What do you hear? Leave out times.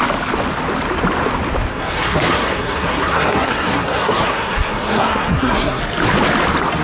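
Shallow seawater lapping and sloshing at the shoreline in irregular swells, with wind rumbling on the microphone.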